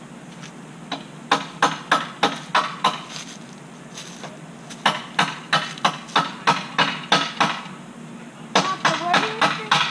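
Hammer blows on the wooden frame of a swing set being reassembled: three runs of sharp, evenly paced strikes at about four a second, with short pauses between runs.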